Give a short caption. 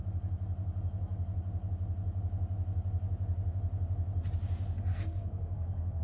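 Diesel locomotive engine idling at a standstill, a steady low throb.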